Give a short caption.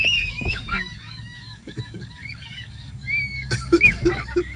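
A flock of domestic fowl calling over one another, many short squawks and honks overlapping, over a steady low hum.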